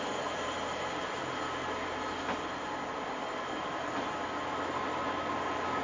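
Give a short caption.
Diesel locomotive idling at a standstill: a steady mechanical drone with a dense whirring hum that does not change in level.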